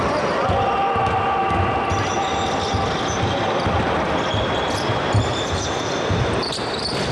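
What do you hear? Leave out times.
Basketball bouncing repeatedly on a hardwood court during play, with players' voices calling out in a large hall.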